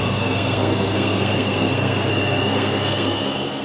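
Twin turboprop engines of a Gulfstream I (G-159) research aircraft running as it taxis: a steady high whine over a low drone, fading out near the end.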